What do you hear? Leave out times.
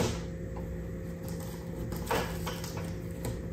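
Light clicks and taps of plastic parts being handled and pried while a flat-screen TV's speakers are taken out.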